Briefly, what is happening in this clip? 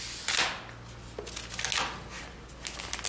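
Handling noise from unboxing an iPad Pro: the protective wrap rustling as it is peeled off the tablet's back, with sharp clicks and taps of the tablet and cardboard box.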